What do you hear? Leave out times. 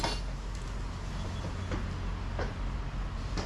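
Metal latches and hinges clanking and knocking as a semi-trailer's rear swing doors are unlatched and swung open, over a steady low engine rumble.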